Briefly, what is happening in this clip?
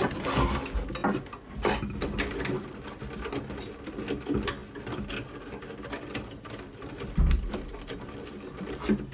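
Hands working wires and plastic connectors loose inside an opened CRT monitor: irregular small clicks and rustles.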